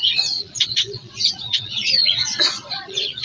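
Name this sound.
songbirds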